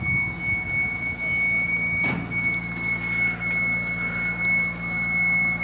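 Machinery of a truck-mounted mobile telecom tower running as the mast is raised: a steady high-pitched whine over a low, even hum, with a single sharp knock about two seconds in.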